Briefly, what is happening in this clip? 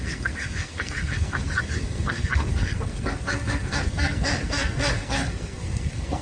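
Birds calling.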